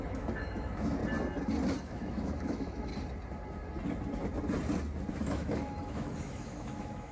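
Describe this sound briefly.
CSX GP38-3 diesel-electric locomotive rolling slowly past at close range, its EMD 16-cylinder 645 diesel engine running with a steady low rumble and its wheels clicking over the rail joints.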